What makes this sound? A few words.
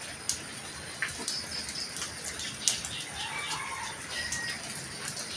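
rooster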